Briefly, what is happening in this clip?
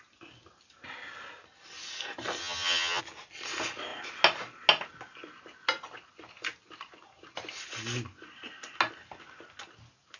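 Wooden spoons and chopsticks tapping and scraping against ceramic bowls as two people eat fried rice.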